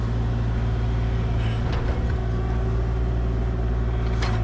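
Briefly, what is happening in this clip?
Engine of a compact excavating machine running steadily while backfilling soil into the tank hole, with scattered knocks and rattles.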